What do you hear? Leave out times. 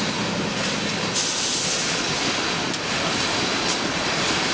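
A Canadian Pacific freight train rolling past at close range: a steady loud rumble and clatter of wheels on the rails.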